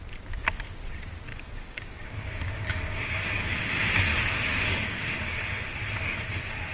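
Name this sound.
skis on snow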